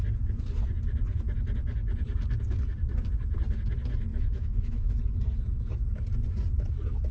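Nursing mother dog panting steadily with her mouth open, with many faint clicks through it.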